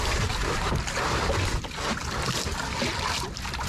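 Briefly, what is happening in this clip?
Wind on the microphone and choppy sea water lapping against a small wooden outrigger boat, with a few light knocks.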